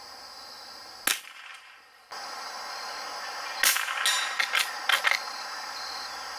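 Savage Mark II bolt-action .22 LR rifle firing Piney Mountain tracer rounds: two sharp shots, about a second in and about three and a half seconds in. The second shot is followed within about a second and a half by several quick, smaller clicks and knocks.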